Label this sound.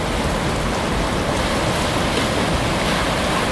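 ambient noise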